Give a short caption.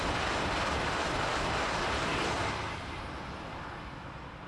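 Shinkansen bullet train passing at high speed.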